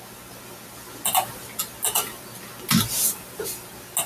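Computer mouse and keyboard clicks: several faint, sharp clicks a fraction of a second apart. The loudest comes about three seconds in, and a quick pair follows near the end.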